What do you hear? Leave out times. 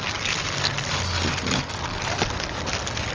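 Clear plastic packaging bag crinkling in irregular crackles as it is handled and pulled off a product.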